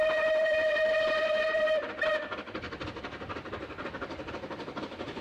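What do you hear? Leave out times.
Southern Railway unrebuilt Battle of Britain class steam locomotive No. 34070 'Manston' approaching under steam, its sound growing louder as it nears.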